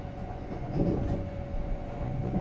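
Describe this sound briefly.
Running sound inside a Kintetsu 9020 series electric train: the Mitsubishi IGBT VVVF inverter gives two long, nearly steady tones over the rumble of the wheels on the rails.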